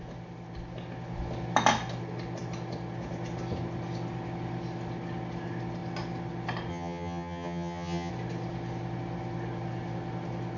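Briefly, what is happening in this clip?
Cooking utensils clinking and knocking against pots and dishes a handful of times.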